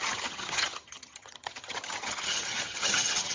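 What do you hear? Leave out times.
Plastic LEGO parts bag being opened and handled, crinkling steadily.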